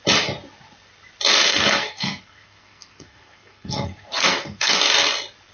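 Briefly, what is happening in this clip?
Plastic K'nex pieces clicking as they are snapped together and clattering against each other and the wooden tabletop, in irregular bursts with a few longer rattles.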